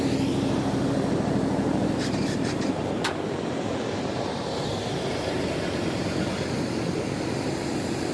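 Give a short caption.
Engines running steadily.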